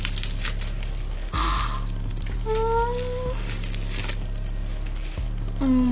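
Plastic bubble-wrap packaging crinkling and crackling as it is unwrapped by hand, with a short louder rustle about one and a half seconds in.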